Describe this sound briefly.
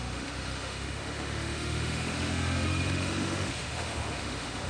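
Engine of the vehicle carrying the camera, running along a wet road, its note rising and falling several times as it speeds up and slows.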